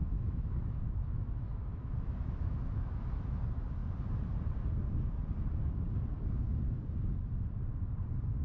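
Wind buffeting the microphone of a camera mounted outside a moving car, mixed with road and tyre noise: a loud, steady low rumble.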